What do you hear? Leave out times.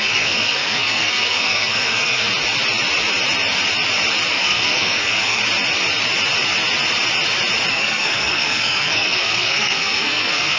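Steady, unchanging drone of a Sonerai I's Volkswagen-based engine and propeller mixed with the rush of the airstream, heard from inside the cockpit in cruising flight.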